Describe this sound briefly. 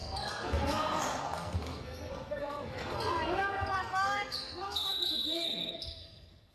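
Basketball bouncing on a gym floor.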